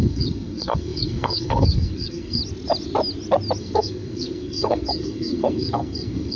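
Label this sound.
chickens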